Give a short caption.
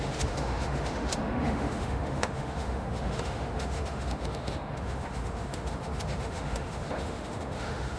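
Small detailing brush scrubbing a wet alloy wheel coated in iron fallout remover: a steady soft rubbing with scattered light clicks as the brush catches the spokes and wheel nuts.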